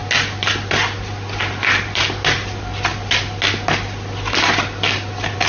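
Tarot cards being shuffled by hand: a run of short, irregular card slaps and clicks, a few each second, over a low steady hum.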